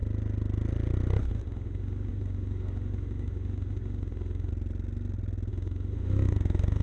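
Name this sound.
motorcycle engine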